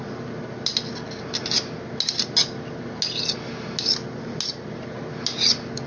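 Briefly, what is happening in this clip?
Metal serving spoon scraping and tapping against a bowl as thick mayonnaise is worked off it: about a dozen short, scattered scrapes and clicks.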